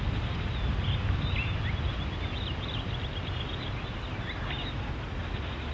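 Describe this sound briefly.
Steady outdoor background noise with many faint, brief high chirps of small birds scattered through it.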